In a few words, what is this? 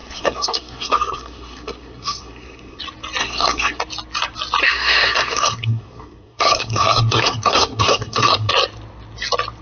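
slime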